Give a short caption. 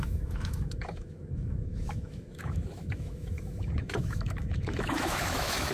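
A hooked king mackerel splashing at the surface beside a small wooden boat as it is hauled up to the side.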